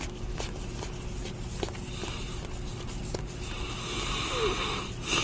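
Stack of trading cards being flipped through by hand: faint, irregular soft clicks as card edges slide past one another, over a faint steady hum.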